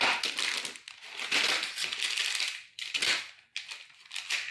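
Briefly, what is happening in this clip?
Snack packets crinkling and knocking against cardboard as they are dropped one after another into a cardboard box.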